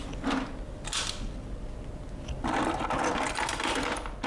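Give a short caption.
Clicking and clattering of small hard objects.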